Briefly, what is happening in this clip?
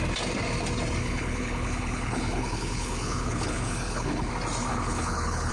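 JCB 3DX backhoe loader's diesel engine running steadily as it works the hydraulic arm, with occasional knocks and clatter of soil and stones tipped from the bucket into a steel tractor trolley.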